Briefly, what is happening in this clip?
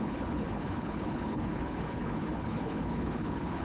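Somboon Pattana combine harvester running steadily, its Hino diesel engine and machinery making a loud, continuous mechanical noise.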